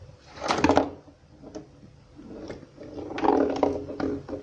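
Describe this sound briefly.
A small ball rolling and bouncing around a cardboard pinball playfield, with irregular knocks as it hits the cardboard walls and the cardboard flippers are flicked against it, between stretches of rolling clatter.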